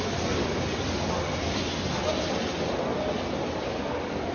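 Steam hissing from German 4-6-2 express steam locomotive 01 1075 as it moves slowly along the station track; the hiss eases a little toward the end as it draws away.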